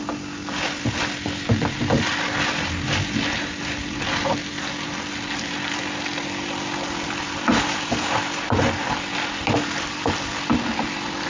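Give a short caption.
Spaghetti sizzling in a hot frying pan as it is tossed with a wooden spoon, with the spoon clicking and scraping against the pan.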